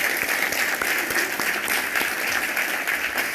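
Audience applauding steadily in a large room.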